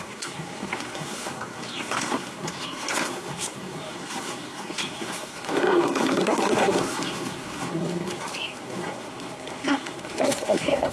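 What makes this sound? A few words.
pigeon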